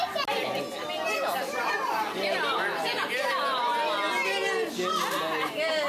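Children's voices: several kids chattering and calling out at play, their voices overlapping.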